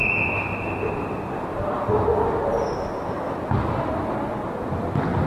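A referee's whistle blows once, a steady high note lasting about a second and a half. Then, about three and a half seconds in, a volleyball is struck with one sharp smack, with a few lighter knocks near the end.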